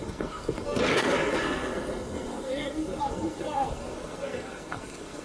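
Voices calling and shouting across an outdoor football pitch, with one loud shout about a second in and fainter calls a little later, over open-air ambience.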